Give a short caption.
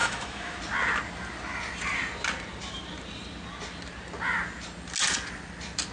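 Scattered sharp clicks and taps as a screwdriver and hands handle a plastic electrical switch board.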